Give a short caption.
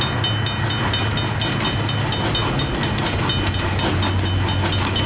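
Railway level-crossing bell ringing rapidly while a train runs past with a steady low rumble. The wheels click over rail joints more and more plainly as the train goes by.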